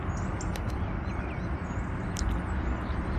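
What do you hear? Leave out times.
Outdoor city ambience: a steady low rumble of distant traffic and wind, with faint high bird chirps and a few light clicks.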